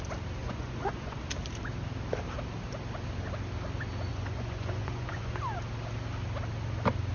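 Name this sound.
quail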